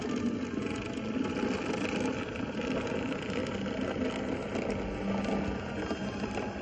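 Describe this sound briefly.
A 2mm scale brass model of a Raven 4-6-2 locomotive running along the track. Its small drive mechanism whirs and its wheels rattle on the rails.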